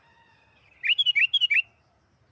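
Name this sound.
bulbul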